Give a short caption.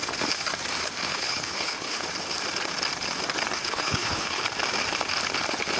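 Skis sliding and scraping over packed snow during a downhill run, a steady noisy rush scattered with small clicks.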